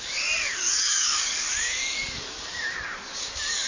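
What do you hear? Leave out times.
Mobula 7 tiny whoop quadcopter in flight, its small motors whining high. The pitch arcs up and down with the throttle, swelling louder several times.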